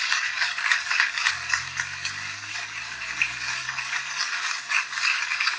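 Steady applause from the audience and the panel, many hands clapping at once.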